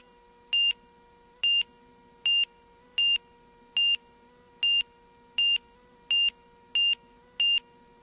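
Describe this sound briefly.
Cockpit alert beeps from the Garmin avionics of a Van's RV, heard over the intercom.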